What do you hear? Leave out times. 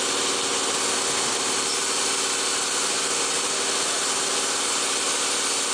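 Automated foil cutting and separation machine running.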